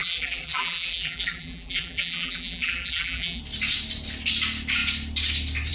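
Tofu frying in hot oil: a steady sizzle with irregular crackling and spitting. A low hum comes in near the end.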